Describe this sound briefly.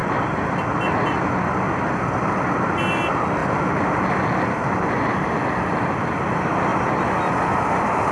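Bajaj Avenger motorcycle running steadily at riding speed, with steady road noise.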